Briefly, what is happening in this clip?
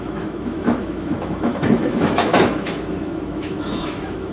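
Frozen groceries being handled and put into an open freezer: packaging rustling with a few light knocks and clunks.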